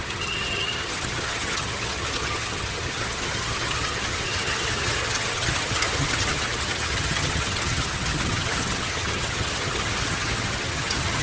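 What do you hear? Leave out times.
Shallow muddy pond water splashing and trickling as hands grope through it, heard as a steady hiss flecked with faint small clicks over a low rumble.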